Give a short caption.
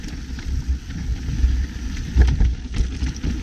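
Mountain bike rolling fast down a dirt trail: a low, rough rumble of tyres and wind buffeting the microphone.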